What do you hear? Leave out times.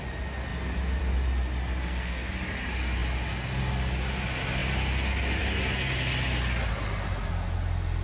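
Street traffic on a wet road.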